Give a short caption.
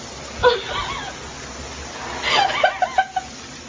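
Shower spray running steadily into a bathtub.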